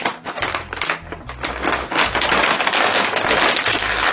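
A stiff potato-chip bag crinkling and crackling in irregular bursts as hands twist and pull at its top, trying to get it open.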